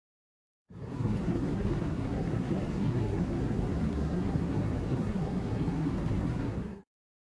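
Steady, dense rushing noise, heaviest in the low range, fading in about a second in and cutting off abruptly about seven seconds in, with dead silence on either side.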